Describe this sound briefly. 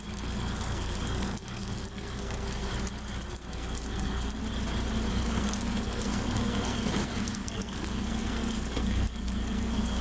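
Fishing boat's engine running steadily, a low, even drone with a hiss above it.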